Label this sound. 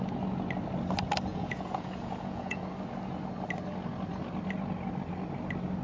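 countdown timer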